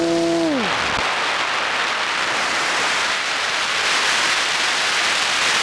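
A model airplane's motor whine drops in pitch and cuts out about a second in, leaving only wind rushing over the airframe and onboard microphone as the plane glides down, the rush growing stronger. Just before the end the motor spins back up to a steady whine.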